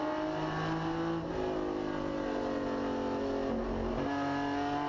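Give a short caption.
Straight-six engine of a 1973 BMW CSL Group 2 race car running hard in long pulls, its pitch climbing slowly.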